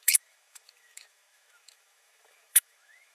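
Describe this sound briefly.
Watercolour brush working on paper.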